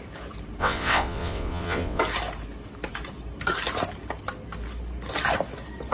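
Metal utensil clinking and scraping against a stainless steel bowl as seasoned raw chicken pieces are stirred in their wet marinade, in irregular short strokes.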